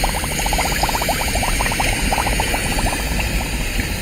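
Limelight rig running its hydrogen-and-oxygen flame on the lime: a faint steady hiss under a quick, even run of small pops, about a dozen a second.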